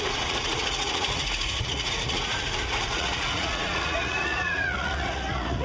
Roller Coaster Screams on Big Thunder Mountain in Disneyland